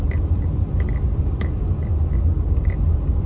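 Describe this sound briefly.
Steady low rumble of a car driving slowly, heard from inside the cabin.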